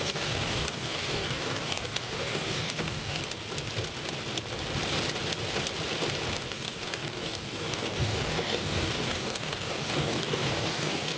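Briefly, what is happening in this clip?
Heavy rain and hail drumming on a car's roof and windshield, heard from inside the car: a dense, steady hiss of countless small impacts.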